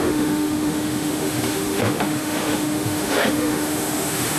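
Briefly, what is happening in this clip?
Electrolux 87 vacuum cleaner running steadily, a constant motor hum with a rush of air, as its long bent crevice tool sucks dust out of a thick cloth vacuum bag. Short knocks and rustles come from the nozzle working inside the fabric.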